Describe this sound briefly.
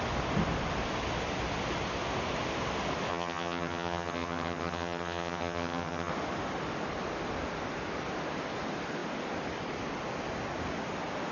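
Steady rush of a flowing trout stream, with three soft knocks along the way.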